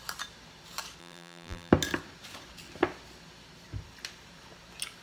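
A spoon clinking and scraping against a small glass bowl while stirring crushed roasted peanuts with sugar and salt: scattered light clicks, the loudest a little over one and a half seconds in and again about two and a half seconds in.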